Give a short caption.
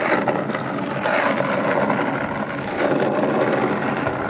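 Skateboard wheels rolling steadily over rough asphalt as the board is towed behind a bicycle, a continuous rumble.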